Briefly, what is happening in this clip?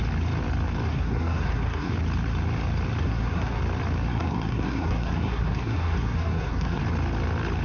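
Both engines of a Cessna 310R light twin, air-cooled flat-six Continentals, running steadily with the propellers turning, a loud low throbbing.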